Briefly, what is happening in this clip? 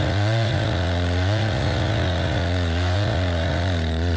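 Gasoline chainsaw cutting through dry ponderosa pine logs at full throttle, its pitch wavering as the chain bites.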